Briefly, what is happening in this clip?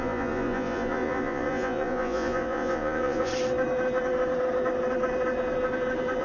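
Electric vibration-therapy machine running steadily under a patient lying on it.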